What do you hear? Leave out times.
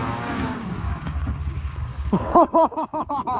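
Snowmobile engine running at speed while towing a sled.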